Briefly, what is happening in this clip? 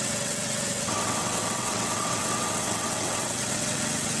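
Briggs & Stratton Q6500 inverter generator's 306cc four-stroke engine running under load in QPT mode, its speed stepping up and down several times as the load changes.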